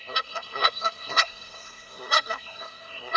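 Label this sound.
bird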